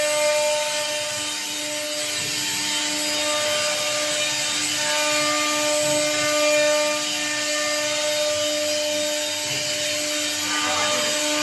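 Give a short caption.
A 1325 CNC router carving a teak door panel: the spindle runs with a steady whine, and the bit's cut through the wood adds a continuous rasping hiss.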